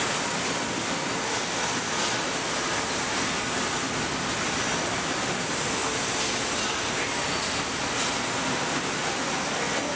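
Steady, loud machine-shop din: an even, hissing noise with a faint steady whine, unchanging throughout.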